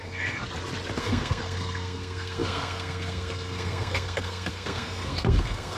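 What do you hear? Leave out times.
Sharp knocks and handling sounds as a gag grouper is set down on a plastic measuring board on the fiberglass deck of a boat.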